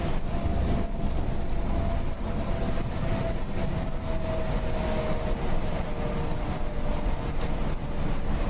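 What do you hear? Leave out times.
Volvo B11R sleeper coach cruising at highway speed, heard from the front cabin: a loud, dense rumble of road and engine noise with a faint steady whine that drifts slowly in pitch.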